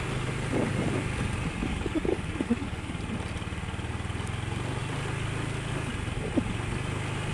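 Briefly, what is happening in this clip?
Small motorcycle engine running at low, fairly steady speed while riding along a village road.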